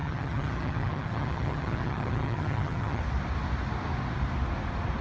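Steady outdoor traffic noise: an even low rumble under a broad hiss, with no distinct events.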